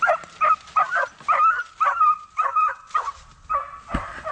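Young beagle barking in a run of quick, high yelps, about two to three a second, as she works to jump a rabbit out of a brush pile. A single low thump comes near the end.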